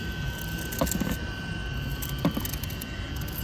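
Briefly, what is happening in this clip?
A small knife paring and cutting a piece of fresh ginger by hand.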